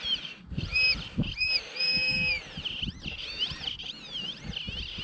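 Metal detector pinpointing tone warbling up and down, then holding one steady high note for under a second about two seconds in, as it closes in on a small target in the soil. Under it is the scrape and rustle of earth being dug and handled.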